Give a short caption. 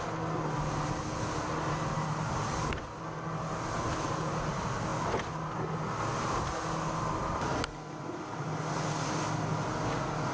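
Motorboat's outboard engine running at speed over choppy water.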